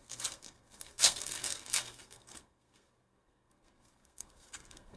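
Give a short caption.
Stack of chromium trading cards handled and flipped through by hand.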